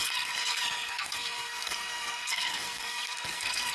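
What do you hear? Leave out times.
Ironing board squeaking and creaking as a shirt is smoothed and pressed on it with a small iron: several short squeaks that slide down in pitch, with a few sharp clicks and knocks. A faint steady high hum runs underneath.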